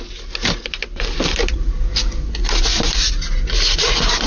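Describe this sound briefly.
A snack bag being handled close to the microphone.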